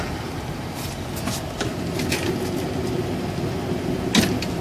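Steady low hum of a semi truck idling, heard from inside its cab, with scattered light ticks of rain on the cab. One sharp click sounds about four seconds in.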